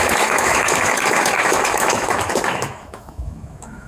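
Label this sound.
applause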